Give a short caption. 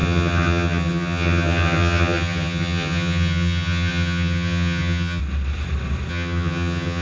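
Honda race car engine at racing speed, heard from the car itself.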